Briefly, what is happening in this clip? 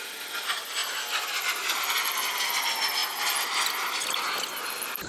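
Bow drill in use: a wooden spindle spun fast by a bow, grinding in the hearth board notch with a steady rasping and a faint high squeal now and then, growing louder as it goes. The friction grinds out the hot wood dust that is meant to form an ember.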